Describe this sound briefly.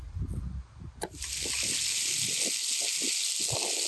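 Food frying in hot oil over a fire.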